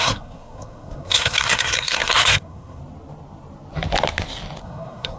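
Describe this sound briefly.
Bursts of crisp crunching and crackling.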